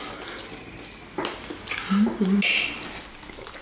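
Close-miked eating: a couple of sharp wet mouth smacks while chewing, the louder one about two and a half seconds in, with a short closed-mouth hum of 'mm-mm' just before it.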